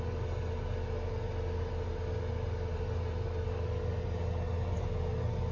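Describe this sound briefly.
Skid steer's diesel engine running steadily, heard from inside the cab as a loud low hum with a steady whine over it.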